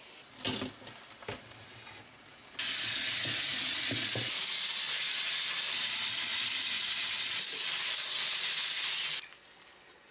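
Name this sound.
running water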